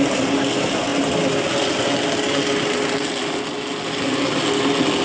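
Commercial immersion blender running steadily in a pot of lobster bisque, a constant motor hum over the churning soup, easing slightly about three and a half seconds in.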